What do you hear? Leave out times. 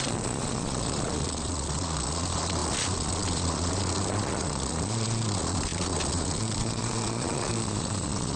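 Quadcopter's Turnigy SK3 brushless motors and 8045 props buzzing, the pitch rising and falling as the throttle changes, picked up by the onboard FPV mic.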